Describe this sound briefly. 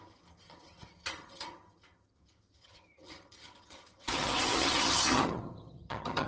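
Scattered knocks, clicks and scraping as a steel sheet panel is handled and fitted onto a concrete mixer.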